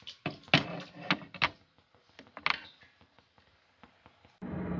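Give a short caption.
Steel kitchen vessels clinking and knocking as they are handled.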